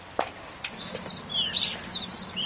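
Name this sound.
bird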